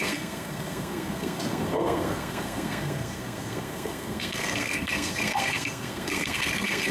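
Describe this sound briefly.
Computer mouse scroll wheel ratcheting through its detents in quick bursts of fine clicks.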